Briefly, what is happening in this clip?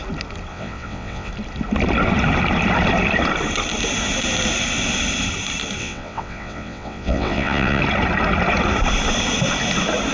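Scuba diver breathing through a regulator underwater: exhaled bubbles gurgling.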